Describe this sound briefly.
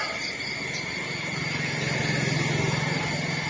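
Newborn puppies suckling at their mother.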